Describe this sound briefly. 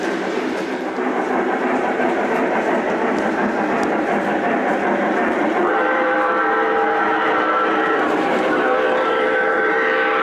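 Lionel O-gauge Southern Pacific GS-2 steam locomotive running on track with a steady running noise.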